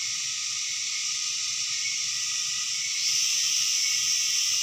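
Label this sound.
animal chorus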